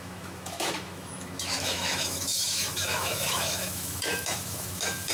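A long metal spoon stirring and scraping chicken masala as it sizzles in a heavy black pot on a gas burner. From about halfway the spoon clinks sharply against the pot about four times a second, over a steady low hum.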